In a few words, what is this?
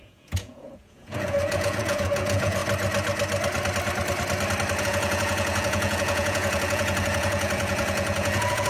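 sewing machine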